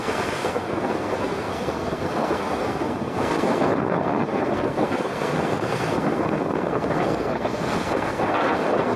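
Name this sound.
wind and waves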